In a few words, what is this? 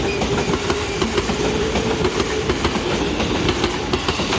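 electric train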